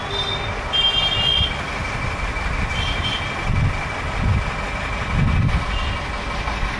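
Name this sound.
wind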